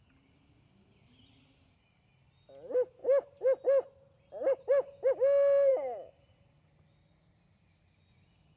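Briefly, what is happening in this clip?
A barred-owl hooting call used as a turkey hunter's locator call to make roosted gobblers answer.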